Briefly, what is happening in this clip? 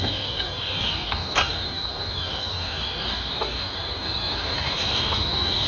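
Insects trilling steadily at a high pitch.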